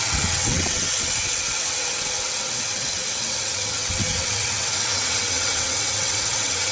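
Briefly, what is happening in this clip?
A charge of about 7 kg of green coffee beans pouring from the hopper into the preheated drum of a Wave Roaster drum coffee roaster.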